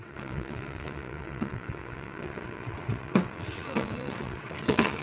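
A few light knocks and clicks of a plastic toy kitchen door being handled by a toddler, over a steady background hiss. A short child's vocal sound about four seconds in.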